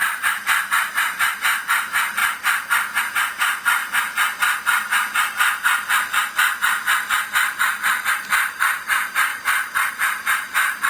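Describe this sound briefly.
Sound of an H0n3 model steam train running. First a steady hiss.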